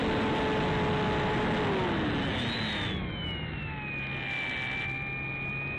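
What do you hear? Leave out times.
Electric motor and propeller of an XK DHC-2 A600 RC plane in flight, heard from a camera on the plane: a loud whine in heavy wind noise.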